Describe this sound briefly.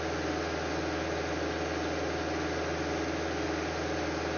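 Engine powering an antique Belsaw circle sawmill, running at a steady speed with an even hum.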